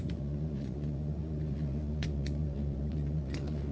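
A few faint, crisp ticks and taps from a toothpick and fingers working on a paper coffee filter laid over crinkled tin foil, over a steady low hum.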